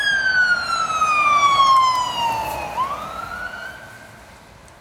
Sound effects > Vehicles
Cardiff - Fire Engine Drive By
Just a quick iPhone recording of a passing fire engine in Cardiff city centre.
cardiff, sirens, uk, engine, fire, fireengine